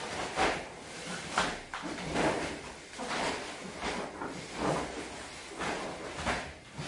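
Sharp swishes and snaps of a taekwondo uniform and bare feet on the mat as one practitioner performs a poomsae, an irregular series of short sounds about one or two a second.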